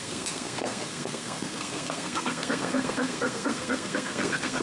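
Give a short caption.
Small dog panting faintly in quick, short breaths.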